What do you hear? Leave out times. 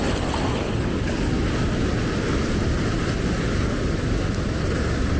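Surf washing up the sand at the water's edge, with steady wind rumble on the microphone.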